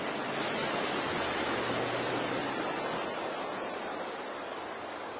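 A pickup truck ploughing through shallow floodwater: a steady rush of churning, splashing water that slowly fades, with a low engine hum under it for the first three seconds or so.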